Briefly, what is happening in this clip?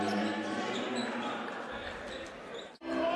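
Basketball game court sound in an arena: crowd murmur and play on the hardwood court, with a few short high squeaks.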